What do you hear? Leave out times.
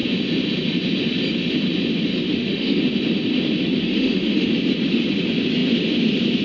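Freight train cars, mostly covered hoppers, rolling past on the rails: a steady, even rolling noise with no horn or bell.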